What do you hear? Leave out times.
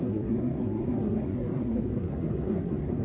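Airbus A320 takeoff roll heard from inside the cabin: the jet engines at takeoff thrust and the rumble of the wheels on the runway make one steady, loud, low rumble.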